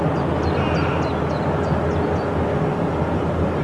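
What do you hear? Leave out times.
Steady low rumble of a large container ship's engines passing on the river.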